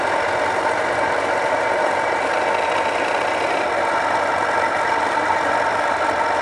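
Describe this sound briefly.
Home-built metal lathe running under power, its turning tool taking a facing cut across a large spinning metal disc: a steady machine drone with several held tones over a hiss of cutting.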